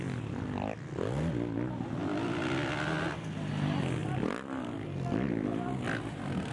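Motocross dirt bike engines revving hard, the pitch dropping and climbing again several times as riders shift and throttle through the track.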